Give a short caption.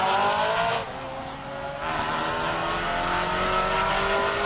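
Two cars accelerating hard down a drag strip, their engines climbing in pitch through the gears.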